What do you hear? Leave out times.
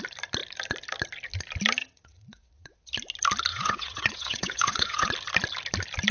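Water pouring into a glass: a splashing hiss with many drips and short rising plops.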